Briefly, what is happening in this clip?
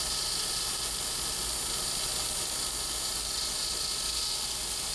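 Dental handpiece running at steady speed with a high whine and hiss, its Osstem LAS sinus-lift drill grinding through eggshell to expose the membrane beneath.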